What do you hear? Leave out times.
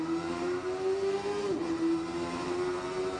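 Honda CB400 Super Bol d'Or's 400 cc inline-four.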